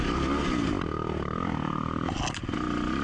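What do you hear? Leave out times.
KTM 250 XC-F single-cylinder four-stroke dirt bike engine running under load on a trail ride, the revs rising and falling as the throttle is worked. A few sharp knocks from the bike striking the ground.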